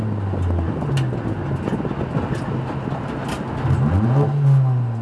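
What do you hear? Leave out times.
Turbodiesel race car engine heard from inside the cockpit at speed on a circuit.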